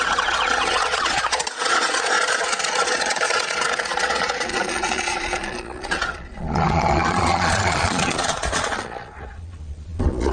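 Plastic toy cars being handled: continuous rubbing, scraping and rattling of plastic against plastic and cardboard.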